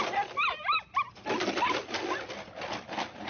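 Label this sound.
puppy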